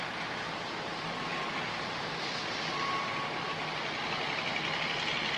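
A crawler tractor's engine running steadily with a low hum, under the hiss of an old 8mm film soundtrack.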